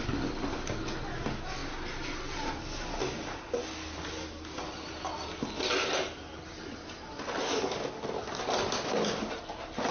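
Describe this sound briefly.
Cardboard smartphone box being opened and handled.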